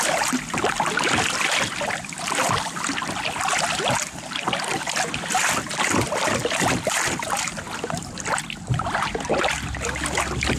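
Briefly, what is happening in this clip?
Water lapping and splashing against a kayak's hull as it is paddled along a river, with many small, irregular slaps and drips.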